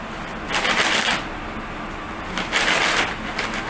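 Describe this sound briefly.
Plastic snack packet crinkled by hand, used as a percussion sound.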